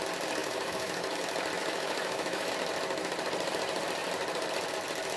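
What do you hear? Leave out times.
Homemade scroll saw running steadily, its thin up-and-down blade cutting a bird shape out of a wooden board.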